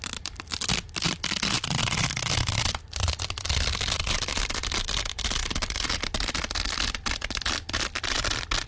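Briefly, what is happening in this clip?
Velcro hook-and-loop strips being ripped close to the microphone: a continuous crackly tearing with brief breaks.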